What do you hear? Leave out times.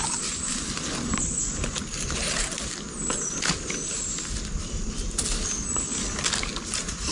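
Rustling and handling noises with scattered sharp clicks and knocks.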